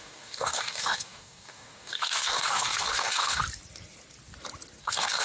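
A hand swishing a stone artifact back and forth in shallow creek water to wash the mud off it, with three bouts of splashing, the longest and loudest in the middle.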